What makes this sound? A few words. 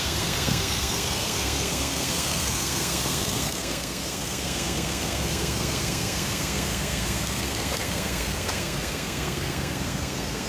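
fountain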